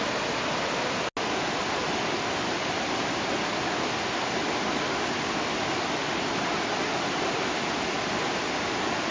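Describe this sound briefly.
Steady rushing roar of a waterfall and rapids in monsoon flood, the Chalakudy River pouring over rocks at Vazhachal Falls.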